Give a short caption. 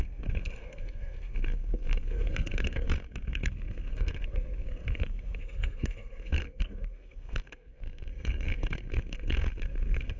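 29er mountain bike on Schwalbe Smart Sam tyres rolling over a rough, frozen forest trail. There is a constant deep rumble with many sharp rattles and knocks from the bike, heard through a handlebar-mounted action camera's microphone.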